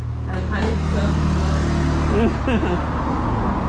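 A motor vehicle's engine running, a steady low hum that swells over the first second and then holds, with faint voices over it.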